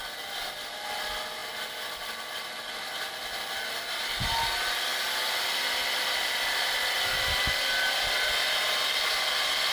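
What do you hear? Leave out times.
Rebuilt vintage Easy Washing Machine Company electric fan running: an airy whir with a faint motor whine that slowly rises in pitch and gets louder as the speed control is turned up toward the top speed before the supply cuts out.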